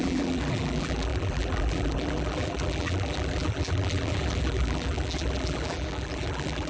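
A steady low rumble runs throughout. Over it come light clicks and taps as the rice cooker's casing, power cord and tools are handled, with one sharper click about five and a half seconds in.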